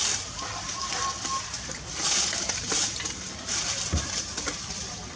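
Dry leaves and twigs rustling and crackling in several short bursts as macaques move and forage among them, with a single dull thump about four seconds in.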